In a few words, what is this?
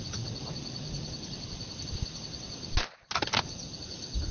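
rifle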